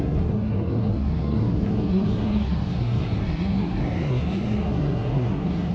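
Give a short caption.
Indoor racing go-kart's engine running hard and steady.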